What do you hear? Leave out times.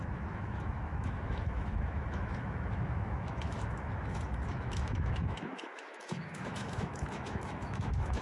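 Hoofbeats of a horse loping on a soft sand-and-dirt arena: a running series of dull thuds over a steady low rumble.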